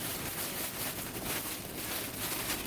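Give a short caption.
Thin clear plastic wrapping crinkling and crackling continuously as it is handled, a dense run of small crackles.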